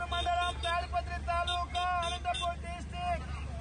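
A man's voice talking with breaks between phrases, over a steady low rumble of street traffic.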